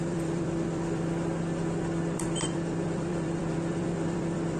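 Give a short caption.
Low steady hum.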